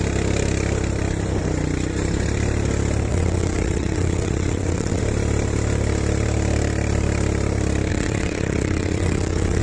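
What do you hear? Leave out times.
Quad bike (ATV) engine running at a steady pitch, close to the microphone.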